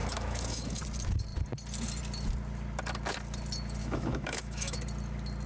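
Car keys jangling and clinking at the ignition in irregular bursts, over the steady low hum of the car's engine idling.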